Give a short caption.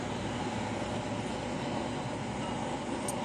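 Steady mechanical rumble and hiss.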